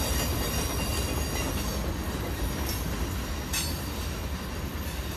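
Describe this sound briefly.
CSX mixed freight train rolling past with a steady low rumble.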